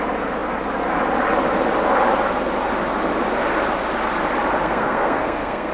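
Sea King helicopter flying overhead: a steady rush of rotor and turbine noise with no sharp events, dipping slightly near the end.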